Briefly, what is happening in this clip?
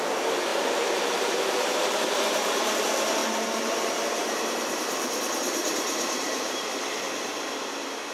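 JR 113 series electric train pulling out of the platform, its motors and wheels running on the rails.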